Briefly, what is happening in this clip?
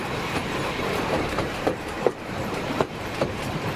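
Wheels of a narrow-gauge railway wagon rolling over the track, heard close up from beneath the wagon: a steady rattling rumble with irregular clicks over rail joints.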